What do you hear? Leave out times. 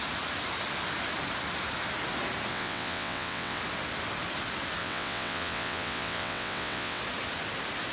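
Ottawa River rapids in spring flood.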